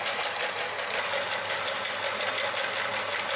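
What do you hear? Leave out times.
Metal meat grinder crushing sticks of chalk: a steady, dense crunching and grating made of many small rapid clicks, with no pauses.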